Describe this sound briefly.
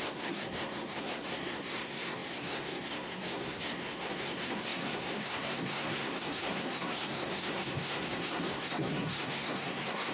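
Hand block sanding: a long sanding block with 180-grit paper rubbed back and forth in steady strokes over primer on body filler on a truck cab panel. This is rough blocking of the first primer coat to show up the low spots.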